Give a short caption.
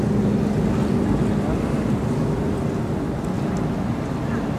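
A ferry's engines running with a steady low hum as it comes in to dock, heard from the open deck, with wind rumbling on the microphone.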